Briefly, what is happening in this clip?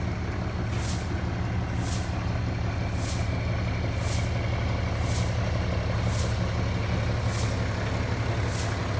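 A fire engine's diesel engine idling, a steady low drone.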